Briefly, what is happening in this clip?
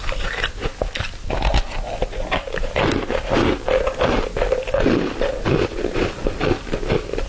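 Biting into and chewing frozen foam ice, close to a clip-on microphone: a dense run of crisp crunches and crackles.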